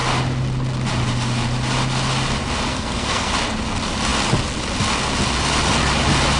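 Torrential rain pouring onto the windshield and body of a moving vehicle, heard from inside the cab: a loud, even wash of rain and road spray, with the vehicle's steady low drone underneath.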